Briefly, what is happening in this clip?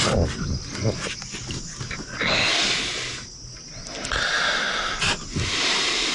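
A person breathing hard close to the microphone while hauling a fishing line by hand, with a few light clicks and knocks.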